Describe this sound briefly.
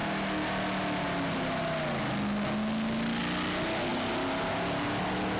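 BRM Type 30 (V16 Mk2) grand prix car's supercharged 1.5-litre V16 engine running loud.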